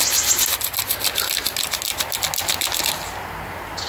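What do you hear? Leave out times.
Paper being handled and crinkled.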